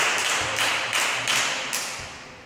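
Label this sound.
clapping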